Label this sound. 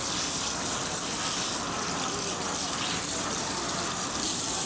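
running water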